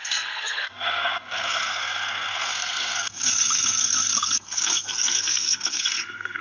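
Hand-held turning tool cutting the face of a spinning wooden disc on a wood lathe: a rough scraping in several long passes with brief breaks, over a low steady hum from the lathe that starts about half a second in. The cutting stops shortly before the end.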